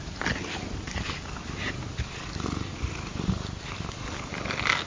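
Domestic cat purring faintly, a low rumble, with a few soft rustles.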